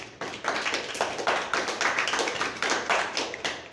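Small audience applauding, with individual claps heard distinctly, thinning out near the end.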